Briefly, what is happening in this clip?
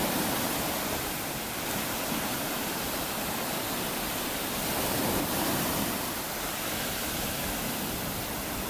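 Small sea waves breaking and washing up over a shingle beach.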